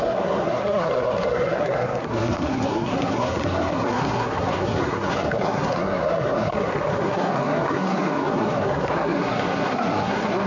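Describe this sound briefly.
Skid steer loader's engine running steadily.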